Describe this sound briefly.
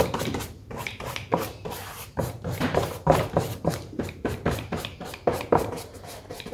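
Quick strokes and dabs of a large paintbrush loaded with runny acrylic on paper.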